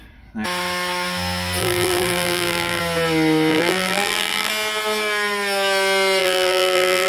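Oscillating multi-tool starting up about half a second in and running with a steady pitched whine as its blade cuts into a wooden panel around an outlet opening. The pitch drops a little and then jumps back up about halfway through.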